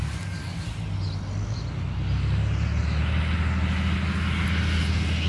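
A steady low engine drone from a distant motor, with a few faint, short, high bird calls over it.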